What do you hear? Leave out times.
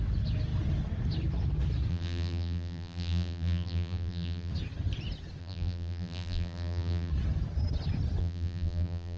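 Outdoor ambience.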